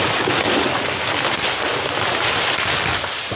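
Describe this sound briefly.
A large tropical hardwood tree falling after being felled with a chainsaw: a sharp crack as the trunk gives way.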